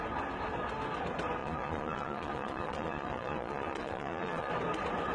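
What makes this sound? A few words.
tractor engine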